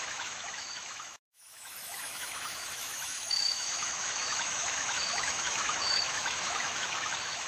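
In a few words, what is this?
running water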